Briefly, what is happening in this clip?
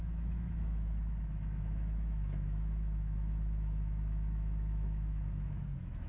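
Semi truck's diesel engine heard from inside the cab while the rig creeps through a parking lot, a steady low hum.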